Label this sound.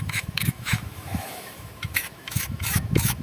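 wood scraping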